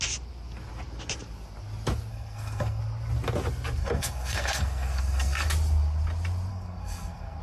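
Handling and movement noise inside a small vehicle cabin: scattered light clicks and rustles over a low steady hum, the sharpest click about four seconds in.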